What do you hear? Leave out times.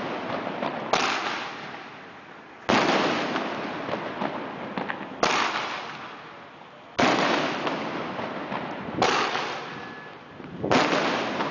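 Aerial fireworks bursting one after another.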